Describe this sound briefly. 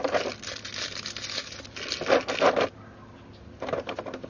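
Clear plastic figure packaging handled by hand as the box is opened: the blister tray crinkling, crackling and clicking in repeated bursts with short pauses between.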